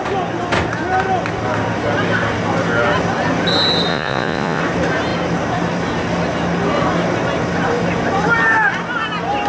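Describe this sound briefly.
Crowd of spectators at a football game, talking and calling out over one another.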